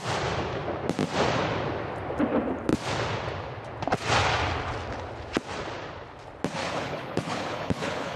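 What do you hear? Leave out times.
Aerial firework shells bursting in rapid, irregular succession.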